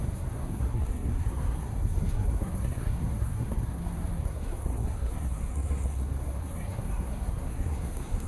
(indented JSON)
{
  "title": "和美山步道, Xindian Dist., New Taipei City - In the woods",
  "date": "2015-07-28 15:27:00",
  "description": "In the woods, Sound of thunder, traffic sound",
  "latitude": "24.96",
  "longitude": "121.53",
  "altitude": "32",
  "timezone": "Asia/Taipei"
}